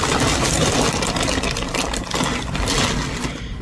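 Close rustling and light clattering of things being handled, a rapid, uneven run of small clicks and scrapes.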